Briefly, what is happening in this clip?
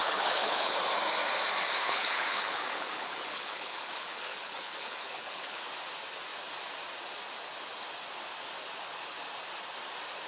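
Hurricane wind rushing through trees, a steady noisy roar like surf.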